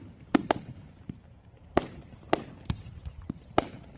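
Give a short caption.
Aerial fireworks firing and bursting in quick succession: a steady run of sharp bangs with crackle between them.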